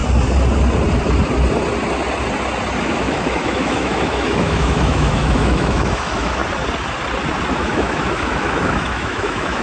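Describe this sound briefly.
A heavy truck's diesel engine idling.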